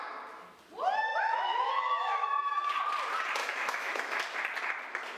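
A short sharp click, then several women's voices shout a long rising call together, held for about two seconds. The room then breaks into cheering and applause that fades away near the end.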